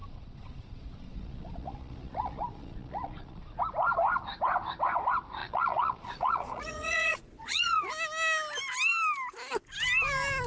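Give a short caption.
Kittens meowing, one high rising-and-falling mew after another.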